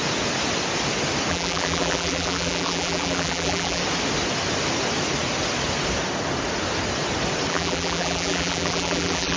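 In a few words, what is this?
waterfall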